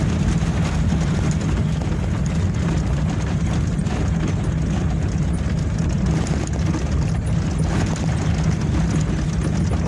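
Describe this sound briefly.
A vehicle engine running at a steady pitch while driving, with rumbling road noise and a few faint knocks from the rough road.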